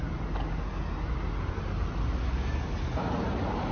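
Road traffic noise beside a busy road: a steady rumble of passing vehicles, with a low engine hum that fades out about a second in.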